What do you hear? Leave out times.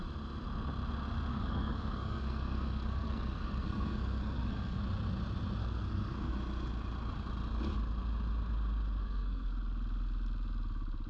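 450cc four-stroke single-cylinder enduro motorcycle being ridden hard off-road, the engine revving up and falling back again and again as the throttle is worked.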